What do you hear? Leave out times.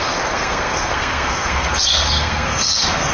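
Small birds chirping.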